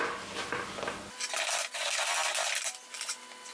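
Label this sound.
sewing machine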